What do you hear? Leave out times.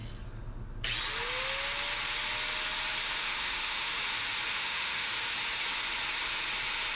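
DeWalt angle grinder with a cut-off wheel cutting steel threaded rod.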